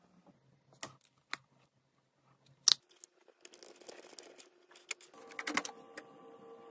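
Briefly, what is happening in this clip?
Tool and handling noises: scattered clicks.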